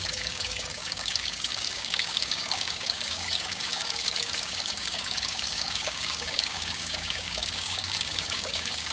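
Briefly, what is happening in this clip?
Water falling in thin streams from holes in a hanging plastic-bottle filter and splashing steadily onto the surface of a shallow pond: a continuous trickling splash.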